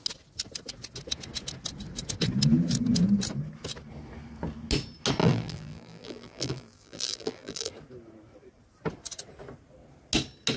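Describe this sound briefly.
Ratchet wrench clicking in quick runs as the throttle-body bolts are driven and tightened, with a few single sharp clicks in between.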